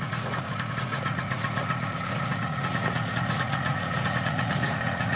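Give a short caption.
A small engine idling steadily, growing gradually louder.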